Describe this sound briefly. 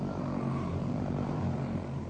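Quarter midget race cars' Briggs & Stratton Animal single-cylinder engines running under race power.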